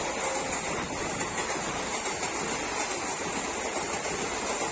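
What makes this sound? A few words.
train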